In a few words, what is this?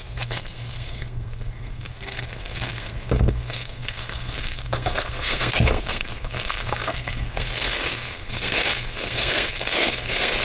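plastic bag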